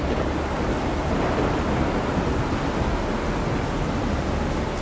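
Storm wind and rain of a passing thunderstorm front, a loud steady roar with no letup.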